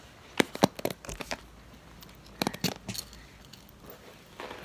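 Hairbrush bristles scraping through long hair in a series of short, scratchy strokes at an uneven pace.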